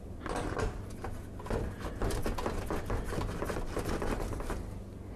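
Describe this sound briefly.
Irregular light clicks and scrapes of a screwdriver and bolts against a car's underbody shield as the shield is lined up and its bolts are started by hand.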